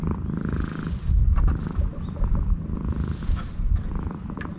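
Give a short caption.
Domestic cat purring steadily while being stroked.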